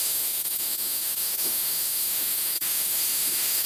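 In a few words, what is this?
spray can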